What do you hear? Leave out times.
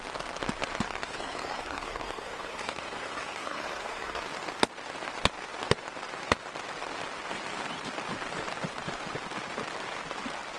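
Light rain pattering steadily on a tarp overhead. A few sharp clicks or taps stand out.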